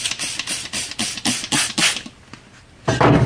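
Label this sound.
spray bottle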